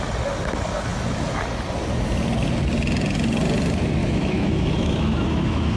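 Steady low rumble of city traffic from the street below, with a single sharp click a little under a second in.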